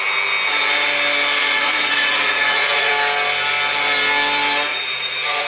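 Handheld power tool running on a rail jig, its motor whining steadily as it cuts across the face of a wooden slab to take it down to thickness. The sound eases briefly about four and a half seconds in, then picks up again.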